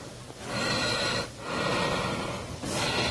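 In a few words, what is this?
breathing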